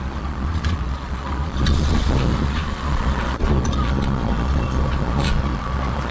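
Steady low rumble of street-stall background noise, with a few sharp clicks scattered through it.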